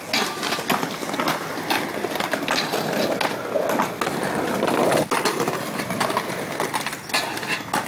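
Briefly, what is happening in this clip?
Skateboard wheels rolling on concrete, with many sharp clacks scattered throughout as boards are popped, strike the metal rail and land.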